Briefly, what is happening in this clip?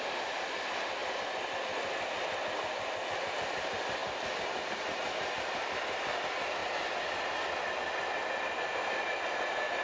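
Freight train of flat wagons rolling past at speed: a steady clatter of wheels on the rails, clicking over the rail joints, with faint high ringing tones on top.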